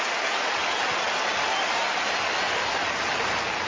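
A large arena audience applauding, a dense, steady clatter of many hands that starts to ease off near the end.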